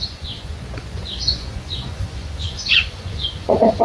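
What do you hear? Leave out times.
A white hen clucking softly while dust bathing.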